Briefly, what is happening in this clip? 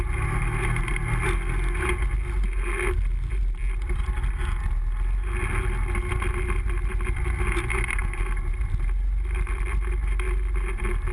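Can-Am Renegade ATV engine running steadily as it rides along a gravel trail, with gravel and wind noise.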